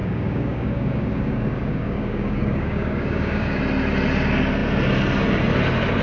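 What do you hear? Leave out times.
Police helicopter in flight.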